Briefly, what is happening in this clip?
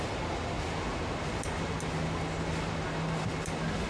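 Metal kitchen shears snipping through mantis shrimp shells.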